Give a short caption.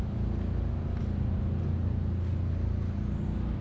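Street traffic: a steady low hum of motor vehicle engines.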